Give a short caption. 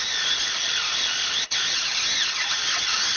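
Electric drill driving a cheap hole saw through the sheet-metal front guard of a ute, a slow cut. The steady motor whine wavers in pitch as the saw bites, with three short breaks.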